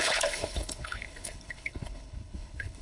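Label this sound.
water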